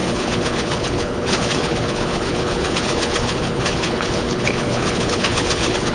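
Spice jar of dried Italian seasoning shaken by hand: faint, quick rattling and pattering of the herbs, over a low steady hum.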